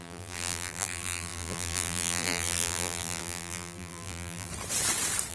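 Rustling and footsteps as a person moves through undergrowth, with swells of rustling and a few light clicks.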